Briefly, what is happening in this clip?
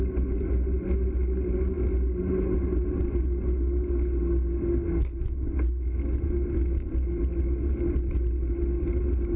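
Riding noise from a bicycle-mounted camera rolling along a paved street: a steady low rumble with a constant hum over it.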